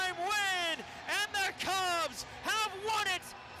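Only speech: a hockey play-by-play commentator calling an overtime goal in an excited, raised voice.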